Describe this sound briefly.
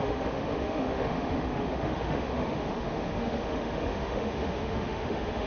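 A train running past on the line.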